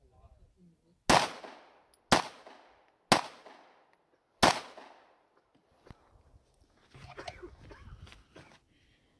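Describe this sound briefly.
Competition gunfire at close range.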